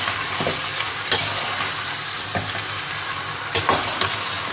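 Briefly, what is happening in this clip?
Chicken pieces sizzling in a metal kadai as they are stirred with a perforated metal spoon, which clinks and scrapes against the pan at irregular moments.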